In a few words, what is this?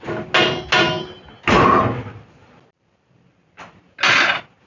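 oven door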